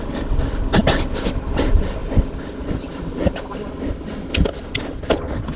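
Riverside 900 bike being ridden over an uneven surface: steady wind rumble on the camera's microphone with irregular knocks and rattles from the bike over bumps, the loudest about a second in and near the end.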